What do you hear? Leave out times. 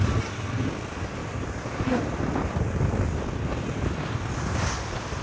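Vehicle noise: a continuous low rumble with wind buffeting the microphone.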